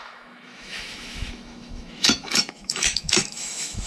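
Bolt of a Savage B22 Precision .22 LR rifle being worked by hand: a quick run of about five sharp metallic clicks a little over two seconds in, as the bolt is lifted and drawn back after a shot.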